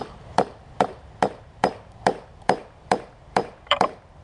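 Steel bar being struck repeatedly while wedged into a lead-acid car battery's plastic case, to break a cell free. About a dozen sharp, evenly spaced blows, a little over two a second, each with a brief ring; one blow comes doubled near the end.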